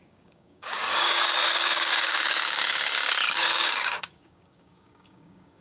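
Battery-powered Klein fence-wire crimper running its motor for about three and a half seconds as the jaws close and squeeze a crimp sleeve onto two high-tensile wires, its note shifting shortly before it stops.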